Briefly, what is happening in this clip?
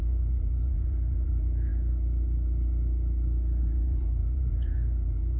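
Steady low background hum of a small room.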